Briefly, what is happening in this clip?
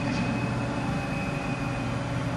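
Steady low background hum with a faint high whine that comes and goes.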